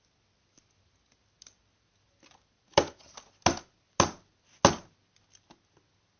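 Scissors cutting and jabbing into card toy packaging: four sharp cuts about half a second apart, starting about three seconds in, after a few faint ticks.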